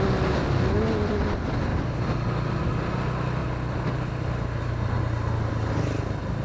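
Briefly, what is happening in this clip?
Motorcycle engine running steadily on the move, with wind and road rush over it.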